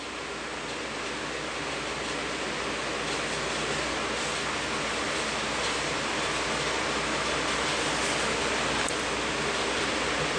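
Steady hiss of background noise, slowly growing louder, with a step up in level near the end.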